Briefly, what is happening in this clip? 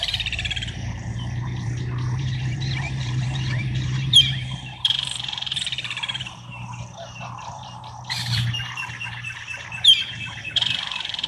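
Chirping and trilling wildlife calls.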